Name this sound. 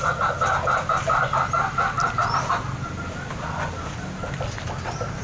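chicken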